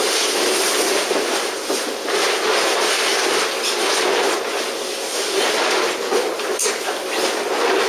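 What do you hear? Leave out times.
Nylon camouflage fabric of an Ameristep Outhouse pop-up blind rustling and swishing in repeated sweeps as the folded blind is opened out and springs up into its tent shape.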